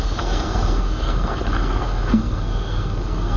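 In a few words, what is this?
boat engine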